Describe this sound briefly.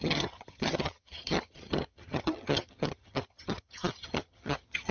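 Crunchy white freezer-frost ice being chewed.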